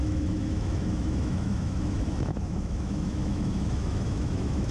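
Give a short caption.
Harley-Davidson Road King's 45-degree V-twin engine running at road speed, mixed with steady wind rush and tyre noise on the fork-mounted camera.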